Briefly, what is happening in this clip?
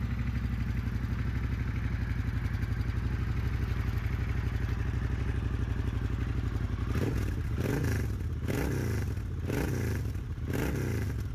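Triumph Thruxton 1200's 1200 cc parallel-twin engine idling steadily.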